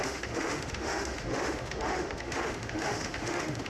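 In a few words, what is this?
cross trainer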